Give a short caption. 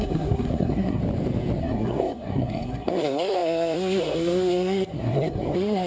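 Yamaha 125cc two-stroke motocross bike engine at full race pace, its pitch climbing in repeated sweeps and falling back as the rider works the throttle and shifts gears, with wind buffeting the helmet-mounted microphone.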